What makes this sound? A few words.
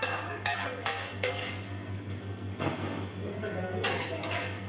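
ladle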